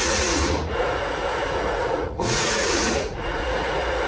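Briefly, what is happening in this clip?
A woman's slow, deep yoga breathing while holding a pose.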